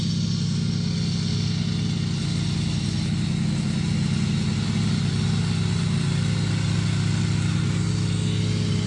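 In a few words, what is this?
lawn mower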